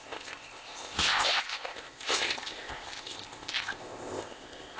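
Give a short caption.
Shallow creek water sloshing and splashing in three separate bursts.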